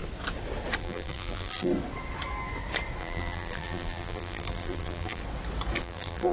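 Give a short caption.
Fast eating of noodles: slurping and chewing, with sharp clicks of chopsticks and spoons against stainless steel bowls now and then, over a steady high-pitched insect drone.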